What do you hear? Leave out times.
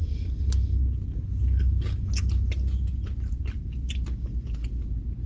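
A person biting into and chewing a strawberries-and-cream ice cream bar with crunchy bits in it, heard as many small irregular clicks and crunches over a low steady hum.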